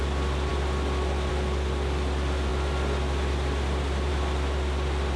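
Steady rushing of a mountain stream, an even wash of water noise with a deep rumble and no change in level.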